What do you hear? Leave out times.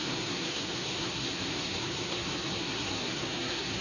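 Belt-driven dal mill machine running steadily.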